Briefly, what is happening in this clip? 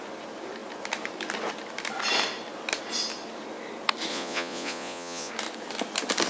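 Handling noise.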